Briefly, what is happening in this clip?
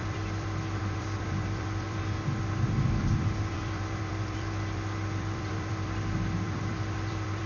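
Steady electrical mains hum made of several fixed tones over a faint hiss.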